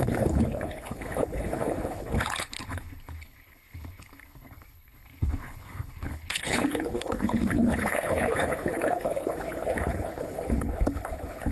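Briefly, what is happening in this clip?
Rushing, gurgling water heard through a camera held underwater in a boat's bow wave, the sound muffled and heavy in the low end.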